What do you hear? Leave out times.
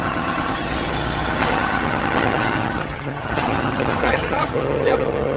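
A pickup truck's engine running steadily at low revs as it crawls over rock, with indistinct voices at times.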